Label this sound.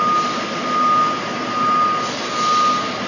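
reversing alarm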